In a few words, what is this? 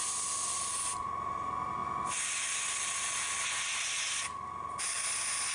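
airbrush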